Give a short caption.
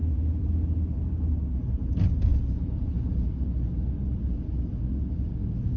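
Car driving along city streets: a steady low rumble of road and engine noise, with a few faint short clicks now and then.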